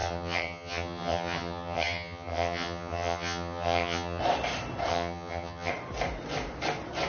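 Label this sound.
scraping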